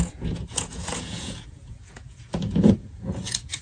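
Paper and cardstock craft pieces being handled and slid on a work table: light taps, a rustling scrape about a second in, and a soft knock about three seconds in as a piece is set down.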